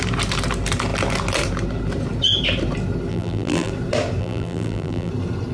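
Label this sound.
fledgling bird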